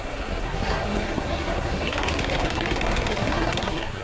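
River car ferry's engine running with a steady low hum among outdoor noise; about halfway through, a fast, even high rattle joins in.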